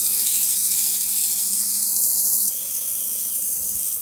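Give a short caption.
Sanding disc rubbing against a spinning oak-and-turquoise cup on a wood lathe.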